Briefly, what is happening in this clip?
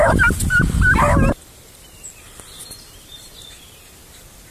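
Young hound yipping and whining in short pitch-bending calls.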